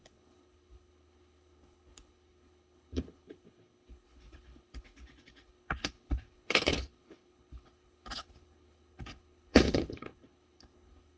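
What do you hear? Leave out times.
Blue painter's tape being torn and pressed down by hand over a pistol mold.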